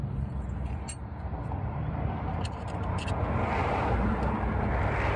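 A passing vehicle, its road noise swelling in the second half and easing at the end, over a steady low rumble, with a few light clicks near the middle.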